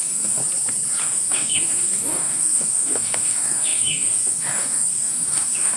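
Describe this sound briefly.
Steady high-pitched drone of insects.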